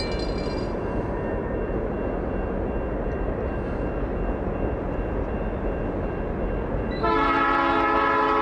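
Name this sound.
train horn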